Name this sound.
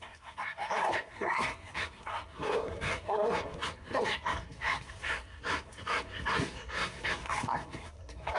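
dog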